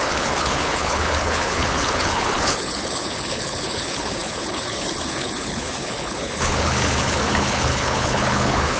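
Creek water running steadily over rocks, with oyster mushrooms and sliced onion frying in butter in a camp-stove pan. From about two and a half seconds in to nearly seven, a brighter, hissier sizzle of the frying pan is heard up close.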